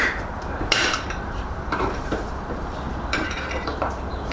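Small hand tools clicking and scraping against the plastic trim of a 2009 Chevrolet Traverse's interior door panel as trim covers are pried off: about six short, irregular clicks over a steady low hum.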